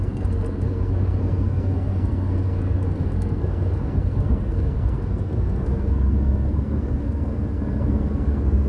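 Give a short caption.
Steady low road and engine rumble of a car cruising on a highway, heard from inside its cabin.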